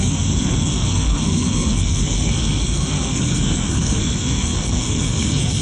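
Steady, high-pitched insect chorus, with a low rumble underneath.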